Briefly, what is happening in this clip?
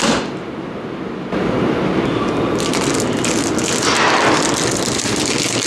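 A plastic-wrapped paper packet being unwrapped by hand: the wrapper crinkles and tears, with rustling and a few sharp clicks.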